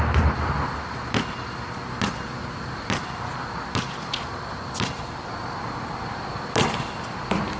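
A basketball being dribbled on an outdoor asphalt court: five sharp bounces about one a second, then a louder bang about two-thirds of the way through and a fainter knock after it.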